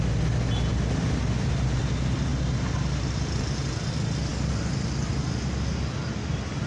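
Steady hum of city road traffic, with a low rumble that eases off about five and a half seconds in.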